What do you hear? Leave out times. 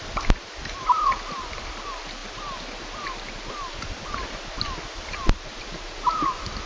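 Animal call over a steady hiss.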